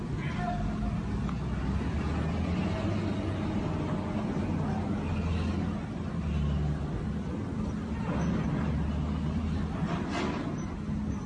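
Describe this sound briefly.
Outdoor rumble on a handheld phone recording, a steady low noise that buffets the microphone, with faint voices now and then.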